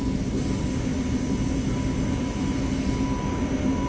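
Steady low mechanical hum with a rushing noise, and a faint high tone that comes and goes.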